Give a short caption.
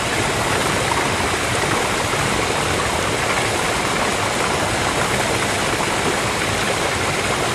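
Steady rush of running water at a volcanic hot-spring site, from a stream spilling over rocks and a spring pool bubbling with rising gas.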